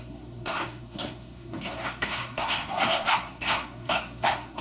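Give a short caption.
A spoon stirring a pot of cooking saluyot (jute mallow) leaves, scraping against the pot in quick, irregular strokes.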